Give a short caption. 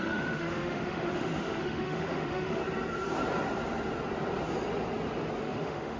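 Subway trains moving through an underground station.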